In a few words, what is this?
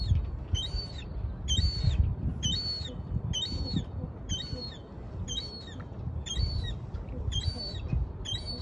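gull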